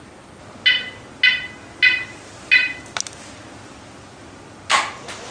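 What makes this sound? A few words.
wheelchair controller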